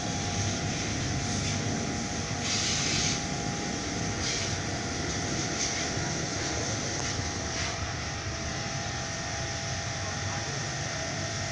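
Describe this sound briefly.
Lakoni Daytona 100 high-pressure washer running steadily, its motor humming under the hiss of the water jet.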